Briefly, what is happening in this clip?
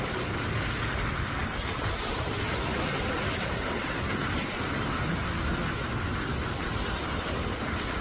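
Wind buffeting the microphone over the wash of choppy waves: a steady rushing noise with a heavy rumble.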